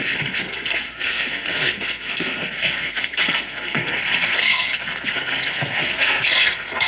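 Coins clinking and jingling as they are scattered and gathered up, many small metallic clicks over a crowd's steady murmur.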